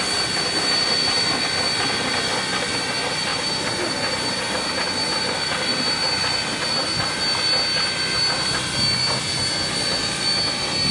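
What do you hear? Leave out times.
Geared steam locomotives whistling.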